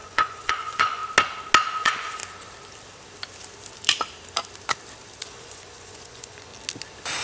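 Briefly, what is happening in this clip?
Hatchet chopping into a wooden pole.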